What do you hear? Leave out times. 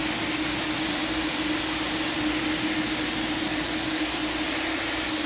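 Hose-fed cup spray gun spraying paint onto a dresser drawer front.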